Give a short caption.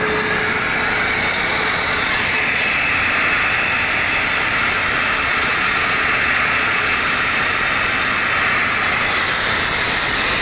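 Airman 655PDS diesel-driven screw air compressor running steadily.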